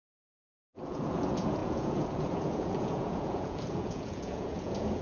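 Recorded thunderstorm: steady rain under a low rumble of thunder, starting abruptly about a second in, with scattered sharp drop ticks.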